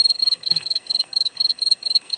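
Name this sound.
cricket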